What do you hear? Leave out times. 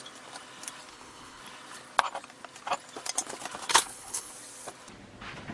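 Spatula scraping and tapping batter out of a metal mixing bowl into a metal loaf pan.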